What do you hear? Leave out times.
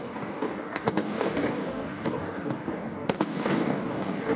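Aerial fireworks going off all around a city: a dense, unbroken crackle and rumble of many distant bursts.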